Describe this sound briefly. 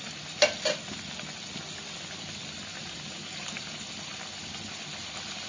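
Stuffed wheat-flour dough snacks deep-frying in hot oil.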